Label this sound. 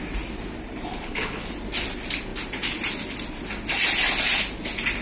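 rustling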